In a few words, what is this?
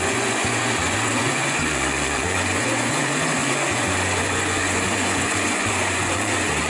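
stream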